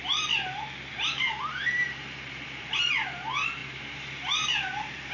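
Pet parrot making a string of short meow-like calls, roughly one a second, each dipping and then rising in pitch.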